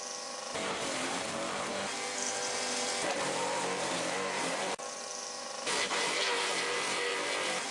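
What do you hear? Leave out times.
Garden shredder running loudly, grinding branches fed into its hopper.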